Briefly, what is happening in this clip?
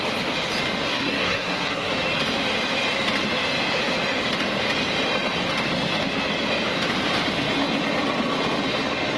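Freight cars of a fast-moving CN mixed freight train rolling past: a loud, steady rush of steel wheels on rail with clickety-clack and a faint high-pitched ringing.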